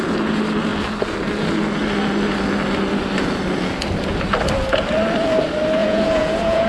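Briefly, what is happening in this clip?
Mountain bike riding along a trail: a steady low rumble of tyres and wind on the microphone.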